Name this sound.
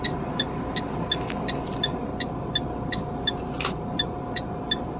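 vehicle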